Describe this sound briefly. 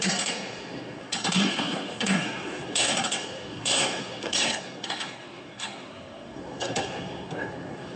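Scattered metallic clicks and knocks as a steel transport protector is unfastened and lifted off a corn head's row units by hand.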